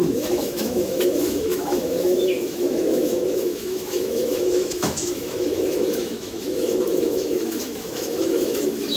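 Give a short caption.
Several Norwich Cropper pouter pigeons cooing, their low rolling coos overlapping without pause.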